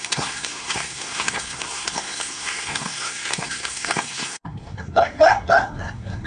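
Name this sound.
tap water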